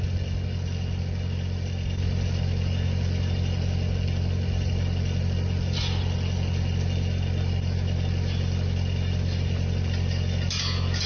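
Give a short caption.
An engine running steadily at idle, with a few light metal clanks from a steel pipe gate being swung on its freshly tacked hinges and brought against its post.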